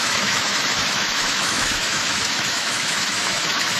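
Small mountain stream running over stones, a steady rush of water.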